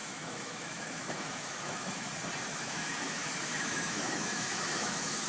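Steam hissing steadily from the GNR(I) 4-4-0 steam locomotive No. 85 Merlin as it rolls slowly alongside, with a faint low rumble underneath; the hiss grows louder as the engine draws level.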